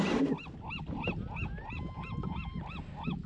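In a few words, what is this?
animal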